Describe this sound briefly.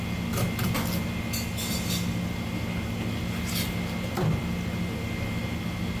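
Knife filleting an olive flounder on a plastic cutting board: scattered quiet scrapes and clicks of the blade working along the bones.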